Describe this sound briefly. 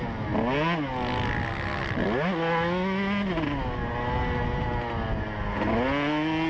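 2003 Suzuki RM125's single-cylinder two-stroke engine revving hard under riding. Its pitch climbs and drops back many times as the throttle and gears are worked.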